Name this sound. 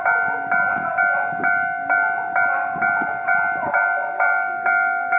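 level crossing bell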